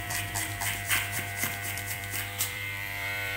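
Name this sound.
hair clipper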